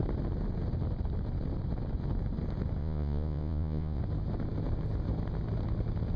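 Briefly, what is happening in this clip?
Wind rushing over the microphone while riding, with the steady drone of a 2005 Suzuki SV650's V-twin engine underneath at an even road speed.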